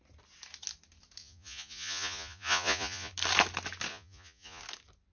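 Wrapper of a 2020 Donruss football card pack crinkling and tearing as it is opened: a run of rustles lasting about four seconds, loudest in the middle, then stopping.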